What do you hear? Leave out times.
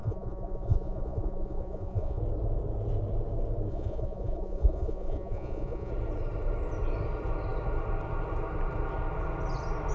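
Steady, deep droning hum made of many held tones.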